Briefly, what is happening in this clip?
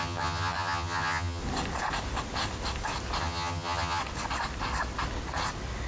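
Marker pen scratching and squeaking on flip-chart paper as capital letters are written: a quick run of short strokes.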